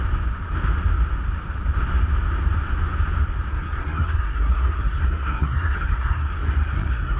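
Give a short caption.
Steady wind buffeting and road rumble from a vehicle travelling at speed along the road, heavy in the low end, with engine and tyre noise under the wind rush.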